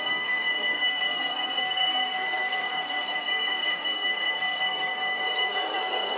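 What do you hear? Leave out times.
Dutch level-crossing bells ringing steadily while a double-deck electric passenger train passes.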